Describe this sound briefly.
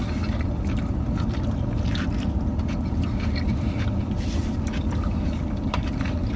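Steady low hum inside a car cabin, with faint chewing and a few small clicks scattered through it.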